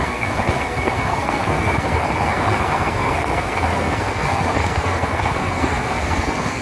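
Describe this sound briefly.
Steady rushing of wind over the phone's microphone, with tyre noise on asphalt, as a bicycle coasts fast downhill.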